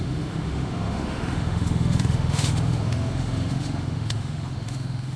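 A small engine, likely a motorbike on the road, running with a low rapid putter that swells a little about one and a half seconds in and eases off toward the end. Over it come a few light crackles and snaps of leaves being plucked from their stems.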